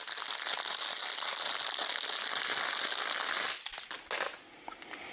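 Clear plastic packaging crinkling as it is pulled off a small tripod mounting part, for about four seconds. A few light clicks follow as the part is handled.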